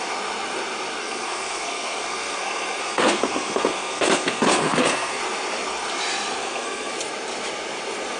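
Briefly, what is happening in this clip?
A few sharp clicks and knocks of handling, over a steady mechanical hum.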